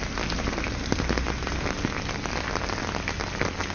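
Steady rain falling, an even hiss with many single drops ticking close by.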